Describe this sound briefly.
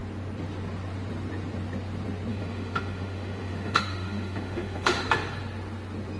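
A few sharp metallic clinks, four in all.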